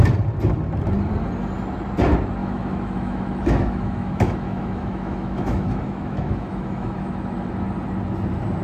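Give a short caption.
Rear-loader garbage truck's diesel engine running at the curb.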